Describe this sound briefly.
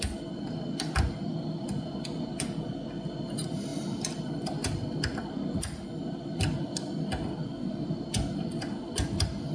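Irregular small metallic clicks and ticks as a pick and tension wrench work the pins of a seven-pin brass dimple euro cylinder during lock picking, over a steady low hum. The clicks come at uneven intervals.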